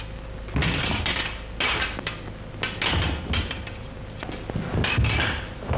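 Fencing foils clicking and clattering against each other in a bout, with heavy thumps of feet landing on the floor. The sounds come in several short flurries rather than as one steady noise.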